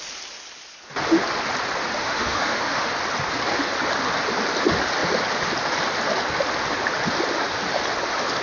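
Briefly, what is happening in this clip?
Steady rushing hiss of outdoor noise picked up by a trail camera's microphone.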